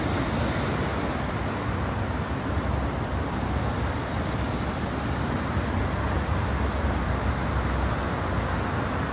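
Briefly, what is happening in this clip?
Rough sea churning white over the rocks below, a steady rushing noise with a low rumble.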